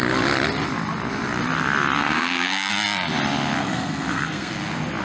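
Several motocross bike engines revving as they race, the pitch climbing and falling with the throttle. The revs build to the loudest point a little over two seconds in, then ease off.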